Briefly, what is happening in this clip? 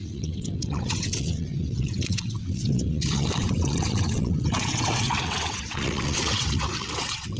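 Shallow muddy water sloshing and trickling as hands and bare feet move through it, with brief sharper splashes now and then.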